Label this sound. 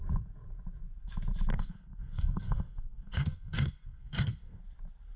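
impacts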